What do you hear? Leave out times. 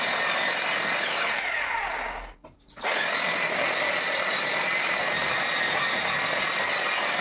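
Handheld electric rotary tool with a round pad, run over a wet cement layer to smooth it, giving a steady motor whine.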